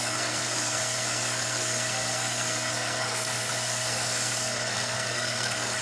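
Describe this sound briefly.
Professional billiard cue lathe running steadily with a constant low hum, spinning a cue shaft while 400-grit sandpaper is held against the tip and ferrule to blend them flush. A high sanding hiss rises and falls in stretches over the motor sound.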